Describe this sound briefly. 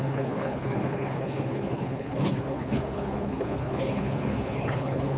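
Steady mechanical hum of a gondola lift's station machinery, heard from inside a cabin, with a few scattered knocks and clunks as the cabin moves through the station.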